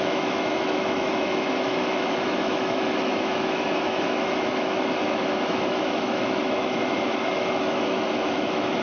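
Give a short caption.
Front-loader garbage truck's diesel engine held at high revs with a steady hydraulic whine while its lift arms hold a dumping bin over the cab.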